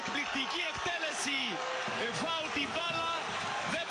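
Men's voices speaking and shouting, with several voices overlapping, over steady stadium crowd noise as a goal is celebrated.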